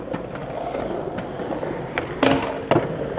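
Skateboard wheels rolling on concrete. A couple of board knocks come a little past two seconds in, and a loud, sharp clack of the board striking just before three seconds.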